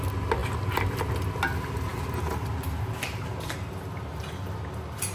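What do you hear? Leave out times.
Steady low kitchen hum with a handful of short, light clicks and knocks.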